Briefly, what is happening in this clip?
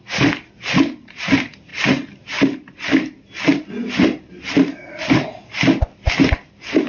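Large plastic tub of cut-mango avakaya pickle shaken and tossed by hand to mix it.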